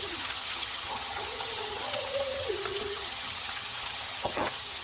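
Beef, tomato and chickpeas sizzling steadily in a frying pan, with one sharp knock near the end.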